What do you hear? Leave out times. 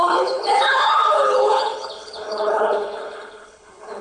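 A high voice gliding up and down in pitch from recorded lesson audio played through loudspeakers.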